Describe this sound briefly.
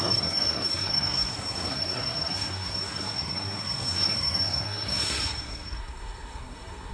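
Autorack freight train rolling away on the main line: steady wheel-on-rail rumble with a thin, steady high whine.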